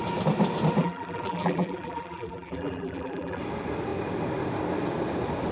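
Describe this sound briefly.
Sydney Trains Tangara double-deck electric train running past at close range, its wheels clicking over rail joints in an even clickety-clack.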